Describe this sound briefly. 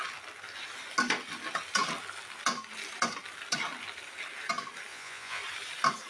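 Tofu, egg and diced vegetables sizzling in a metal wok while a metal spatula stirs them, its edge scraping and clacking against the pan at irregular intervals, these clacks being the loudest sounds.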